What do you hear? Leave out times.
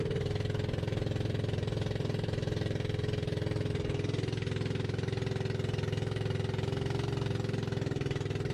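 Small outrigger fishing boat's engine running steadily at a constant pitch.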